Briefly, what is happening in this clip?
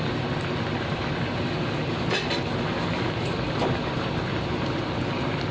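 Steady rushing noise of a kitchen range hood fan running over the stove.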